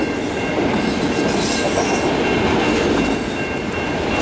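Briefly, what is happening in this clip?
Autorack freight cars rolling past: a steady rumble and clickety-clack of steel wheels over the rail joints.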